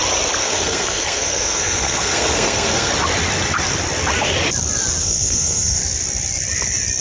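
Surf washing onto a sandy beach, with a steady high buzz of cicadas over it. About four and a half seconds in, the surf noise drops away abruptly and the cicada buzz becomes louder.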